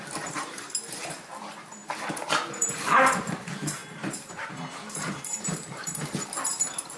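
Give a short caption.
Two dogs play-fighting on a leather couch.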